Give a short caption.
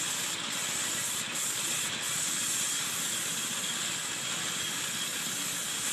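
Gravity-feed spray gun hissing steadily as compressed air atomises clear coat onto a car's painted body panels.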